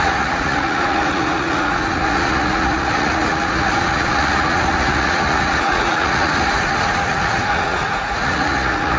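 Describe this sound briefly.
Steady wind and road rush from a camera mounted on a moving motorcycle.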